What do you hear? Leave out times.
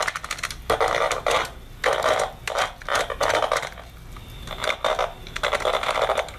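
Handheld tone-tracer probe swept over the terminals of a telephone punch-down block, its speaker giving off repeated bursts of crackling static and hum as the tip passes over the wire pairs while hunting for the toner's signal.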